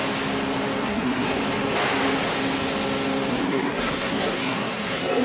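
Steady mechanical drone of running machinery in a large building: a low hum with a couple of steady tones over a wash of noise.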